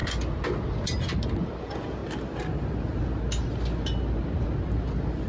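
Sharp metal clicks and clinks of safety-harness carabiners and steel railings being gripped and knocked as a worker climbs into a building-maintenance unit's platform, about nine separate strikes, one ringing briefly about three and a half seconds in. Under them runs a steady low rumble.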